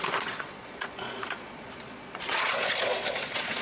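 Sheets of paper rustling and flapping as a stack is leafed through by hand, in short crackles with a longer burst of rustling about two and a half seconds in.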